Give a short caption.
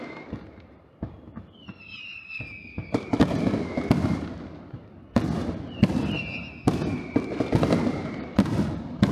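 Fireworks.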